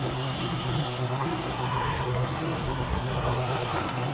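An engine running steadily with a low pulsing drone, over the rushing of a swollen, muddy river in flood; the drone shifts slightly about three and a half seconds in.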